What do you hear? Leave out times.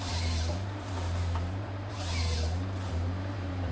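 Neuson Ecotec 242 HVT tracked forestry harvester's diesel engine running steadily, its pitch wavering up and down as the crane and harvester head work.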